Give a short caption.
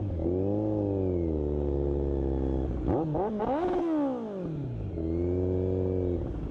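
Kawasaki Z900's inline-four engine revving up and down as the motorcycle pulls away at low speed.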